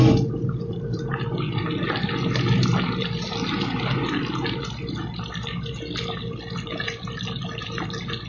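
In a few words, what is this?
cooking pot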